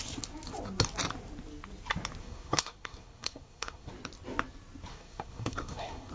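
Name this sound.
starter motor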